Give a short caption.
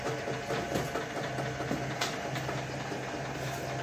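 Homemade semi-automatic chain-link fence machine running on its electric motor and weaving wire.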